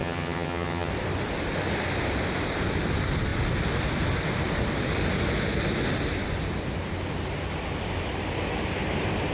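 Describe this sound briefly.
Ocean surf.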